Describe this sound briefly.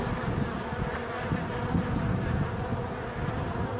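Honey bees buzzing at a hive entrance: a steady hum of many wings, several tones layered together.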